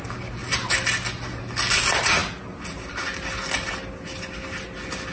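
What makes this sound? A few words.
paper bag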